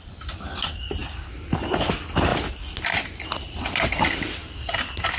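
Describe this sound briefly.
Weeds and vines being pulled and torn out of a woven wire fence by gloved hands: several separate rough rustling, tearing bursts.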